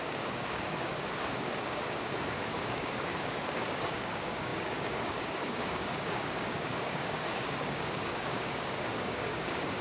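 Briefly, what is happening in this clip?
Impounded pond water rushing steadily through a narrow breach in a beaver dam, pouring and splashing down over the dam's sticks and mud.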